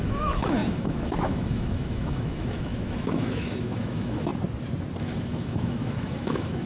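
Tennis ball struck by rackets in a rally that opens with a serve: about five sharp pops, spaced one to two seconds apart.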